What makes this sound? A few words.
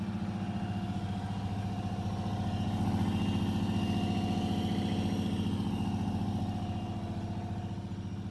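engine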